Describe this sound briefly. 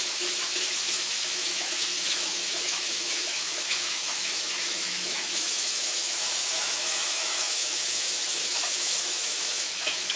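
A kitchen tap runs while hands are washed, over the steady sizzle of chicken frying in Crisco shortening in a cast iron skillet.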